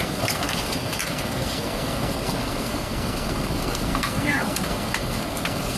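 Steady cabin noise of an Airbus A380 taxiing on the ground after landing, with scattered sharp clicks and faint passenger voices in the background.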